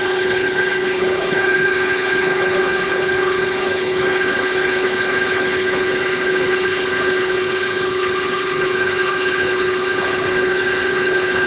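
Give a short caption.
CNC knife-cutting plotter working through 12 mm foam PVC board, its cutting head and motors giving a steady, unbroken mechanical whine of several fixed tones over a hiss.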